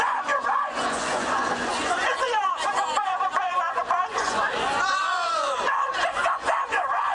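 A crowd of protesters shouting and calling out over one another, with short calls that rise and fall in pitch.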